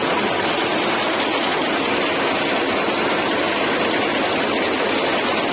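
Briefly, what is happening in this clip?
Automatic chewing gum machine running at speed, a steady dense mechanical noise that keeps an even level throughout.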